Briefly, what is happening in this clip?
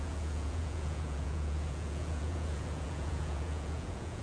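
Steady low hum of a sightseeing boat's engine, with an even hiss of wind or water laid over it.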